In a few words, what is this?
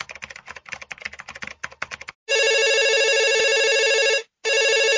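telephone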